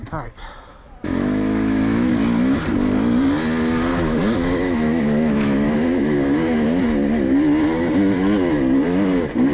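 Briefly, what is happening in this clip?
Dirt bike engine running on a rough woods trail, its revs rising and falling as the throttle is worked.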